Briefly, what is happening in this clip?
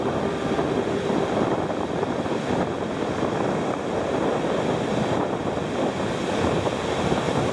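Pacific Ocean surf breaking and washing up a sand beach, a steady rushing noise, with strong wind blowing over the microphone.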